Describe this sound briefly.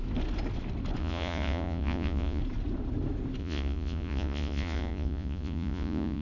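Steady wind rumble on a mountain biker's GoPro microphone, mixed with the noise of tyres rolling on a dirt trail. Scattered clicks and rattles come from the bike going over stones and roots.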